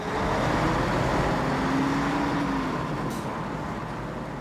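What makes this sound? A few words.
car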